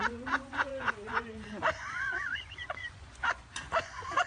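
A man's voice holds one long sung note for nearly two seconds, stepping up slightly and then falling away. Someone else laughs repeatedly in quick, short giggles throughout, with a squealing laugh a couple of seconds in.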